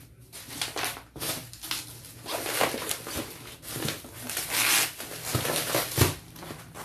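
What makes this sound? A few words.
bubble wrap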